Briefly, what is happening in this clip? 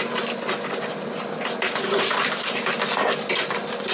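Long cardboard shipping boxes being unpacked by hand: an irregular run of clicks, taps and scrapes as plastic strapping is cut and the cardboard and tools are handled, over a faint steady hum.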